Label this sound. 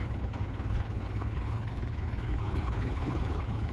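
backhoe loader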